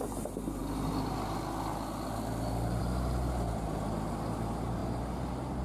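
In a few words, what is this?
ambulance siren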